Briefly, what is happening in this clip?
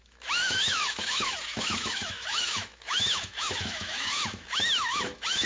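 Electric drill spinning a homemade welded-rod mixer through wet shredded-newspaper mulch in a plastic bucket. The motor whines loudly, its pitch rising and falling as the speed changes.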